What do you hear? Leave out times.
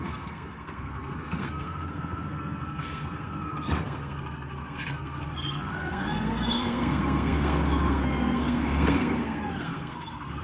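Peterbilt 320 garbage truck with an Amrep automated side-loader body working carts: the engine revs up and down, and a hydraulic whine rises and falls with it in several slow cycles as the lift arm works.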